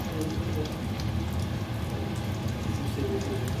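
Hot oil sizzling and crackling steadily around two slices of bread shallow-frying in a pan.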